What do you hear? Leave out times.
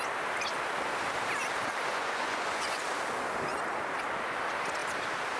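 Ocean surf washing steadily onto the beach, with wind noise on the microphone.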